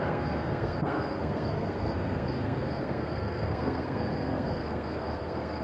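Crickets chirping steadily in a high, evenly pulsing trill, with one short click about half a second in.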